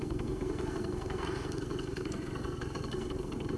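CPI Aragon GP 50 scooter's 50 cc two-stroke engine idling steadily.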